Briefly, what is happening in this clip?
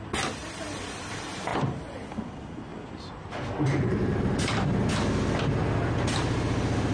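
Hunter Auto34S tire changer mounting a low-profile tire on a large alloy wheel. First a few knocks and clicks.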